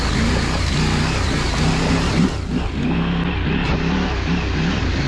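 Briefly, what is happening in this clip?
KTM 890 Adventure's parallel-twin engine revving up and down over and over as the bike is ridden hard up a rough, wet trail, over a steady rush of noise.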